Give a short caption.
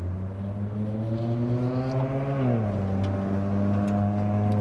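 A low engine drone from a vehicle that rises slowly in pitch.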